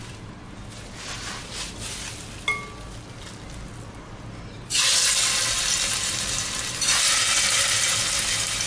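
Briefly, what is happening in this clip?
Seasoned chicken wings frying in hot oil in an aluminium pressure-cooker pot.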